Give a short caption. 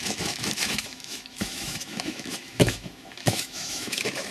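Cardboard box inserts being pulled out and handled, with irregular rustling, scraping and tearing noises and plastic wrapping crinkling.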